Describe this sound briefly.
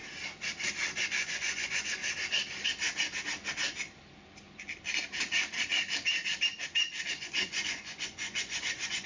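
240-grit abrasive paper held against a turned wooden tulip spinning on a wood lathe, giving a loud rasping rub made of fast, even ticks.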